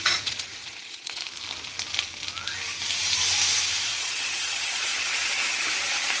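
Wooden spatula scraping and tapping in a nonstick frying pan of fried onions, green chillies and small fish, then, about three seconds in, a louder steady sizzle as a little water hits the hot oil.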